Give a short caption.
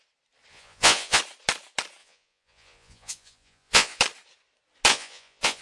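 Handgun shots fired in rapid pairs and short strings during a practical pistol course of fire.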